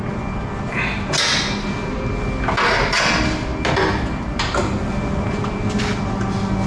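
Plastic retaining clips on a pickup's rear bumper cover being pried loose: a few sharp snaps and clicks, the loudest about a second in and three more over the next few seconds, over a steady low hum.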